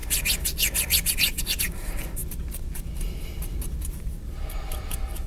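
Cotton swab wetted with denatured alcohol rubbing up and down inside the tube of a turned acrylic pen blank: quick scrubbing strokes for about two seconds, then softer rubbing.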